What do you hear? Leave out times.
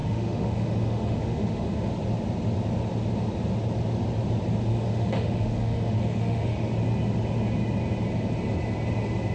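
Steady low hum inside a Queensland Rail NGR electric multiple unit car standing at a platform.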